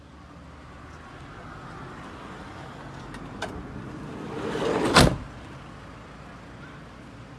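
Volkswagen Transporter's sliding side door rolling along its track and slamming shut with one loud bang about four and a half seconds in, after a click a moment earlier.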